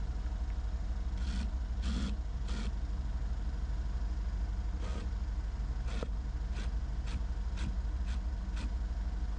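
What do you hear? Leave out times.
Mercedes G63's V8 idling steadily.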